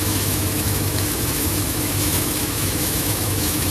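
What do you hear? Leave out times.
Rice vermicelli stir-frying in a wok, a steady sizzle as the noodles and vegetables are tossed with a spatula, over a steady low hum.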